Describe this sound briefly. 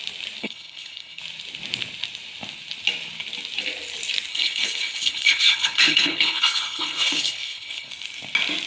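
Bread omelette toast sizzling steadily in hot oil in an aluminium frying pan.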